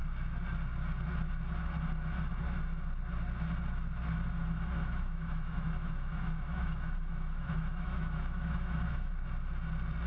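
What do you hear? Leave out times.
Jeep's engine running at a steady, even pitch as it drives along a snowy trail, heard from a camera mounted on its hood.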